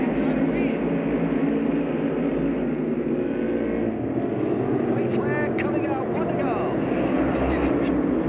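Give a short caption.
A pack of asphalt modified race cars running hard together, their V8 engines making a loud, layered drone whose pitches rise and fall as the cars go through the turn.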